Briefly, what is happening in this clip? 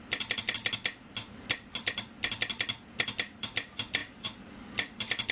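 Vintage telegraph sounder relay's armature clicking out a Morse code message as it is keyed: sharp clicks in uneven groups, with short pauses between letters.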